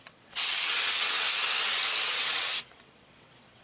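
HVLP spray gun spraying acetone: after two faint clicks, one steady hiss of air and atomized solvent starts about half a second in, runs a little over two seconds and cuts off sharply.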